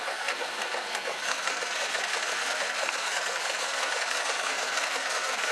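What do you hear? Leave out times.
Old engine-driven machinery running.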